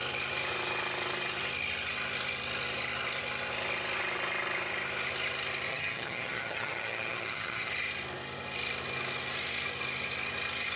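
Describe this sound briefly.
DeWalt scroll saw running steadily, its blade sawing through a wooden puzzle blank as the piece is fed along curved pattern lines.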